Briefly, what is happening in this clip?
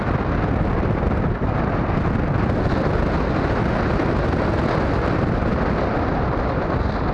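Airflow buffeting the microphone of a camera on a tandem paraglider in flight: a loud, steady rush of noise that wavers slightly in strength.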